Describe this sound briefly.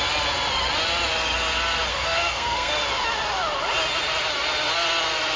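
Ego CSX5000 cordless electric chainsaw, set to its highest speed, cutting into a large log.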